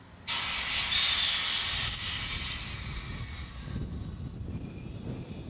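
A sudden loud hiss of compressed air venting from a standing JNR Class EF64 electric locomotive. It starts about half a second in, is strongest for about a second and a half and fades out over the next two. A low steady rumble carries on after it.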